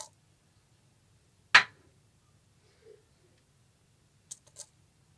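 A few short taps and clicks as sticks of ginger and garlic cloves are dropped into a steel pan. The loudest is a single sharp knock about one and a half seconds in, followed near the end by two quick clicks.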